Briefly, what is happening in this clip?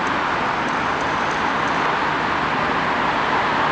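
Steady hum of distant city traffic.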